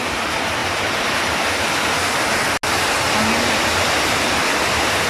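Steady rushing hiss of an electric fan running close to the microphone, its air noise even throughout, with a brief dropout about two and a half seconds in.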